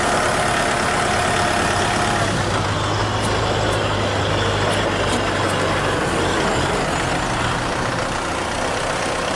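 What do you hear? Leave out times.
Kubota 6040 tractor's diesel engine running steadily under load as it pulls a seven-disc plough through dry soil, mixed with the churning of the discs and soil; the engine runs light, without strain.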